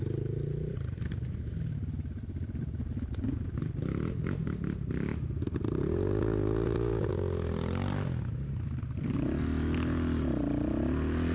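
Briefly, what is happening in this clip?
Enduro motorcycle engine running while ridden off-road, its pitch rising and falling with the throttle, with scattered knocks and rattles.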